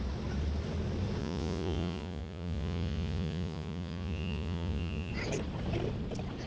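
Open-sided tram moving along at a steady speed: a constant low rumble of its running and road noise, with wind across the microphone.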